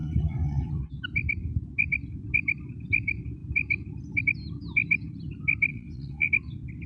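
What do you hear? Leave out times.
Female common quail calling.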